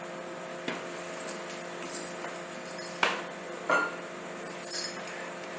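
A few faint clicks and light taps at a drinking glass as a lemon slice is fitted onto its rim, over a low steady hum.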